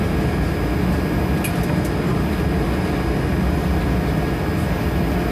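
Jet airliner cabin noise while taxiing after landing: a steady low rumble with a faint, even high whine over it.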